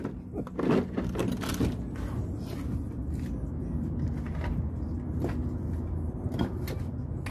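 Metal clanks and clinks of hand tools and parts being handled during ball-joint work on a truck's front suspension. The loudest clank comes just after the start, two more follow about a second and one and a half seconds in, then lighter scattered clicks over a low steady hum.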